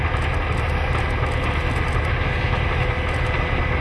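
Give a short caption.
DD14 diesel-hydraulic rotary snowplow locomotive at work clearing snow from the track: a steady engine and rotary-blower rumble with a thin steady hum over it. It grows louder as the machine comes closer.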